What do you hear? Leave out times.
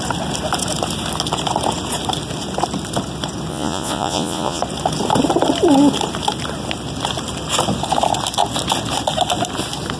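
Domestic pigeons cooing low while feeding, with many quick sharp clicks of beaks pecking at grain.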